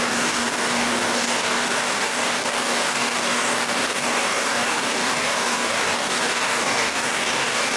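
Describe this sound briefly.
Steady rushing machine noise with a faint low hum, unchanging throughout.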